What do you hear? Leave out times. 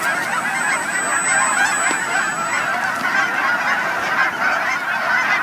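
A dense, steady chorus of many overlapping animal calls, unbroken throughout, with no single call standing out.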